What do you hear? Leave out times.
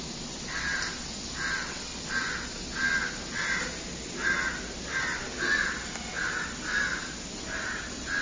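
A crow cawing.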